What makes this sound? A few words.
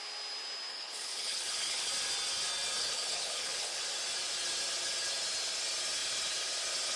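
power saw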